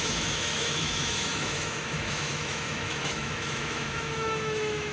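A steady rushing noise throughout, with scraping and rustling as the packing tape on a cardboard box is slit with a knife and the flaps are pulled open.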